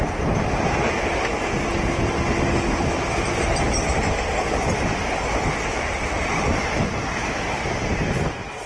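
Blue ICF passenger coaches of an express train rushing past at speed, a steady roar with wheels clattering over the rail joints. The sound drops off near the end as the last coach, a luggage van, goes by.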